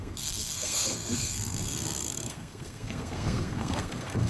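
Boat on open water: a low rumble with wind buffeting the microphone, and a steady high hiss for about two seconds near the start.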